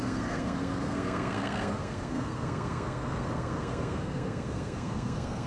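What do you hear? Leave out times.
KTM 150 EXC two-stroke enduro engine heard from the bike itself while riding a dirt track, its revs rising and falling several times through throttle and gear changes.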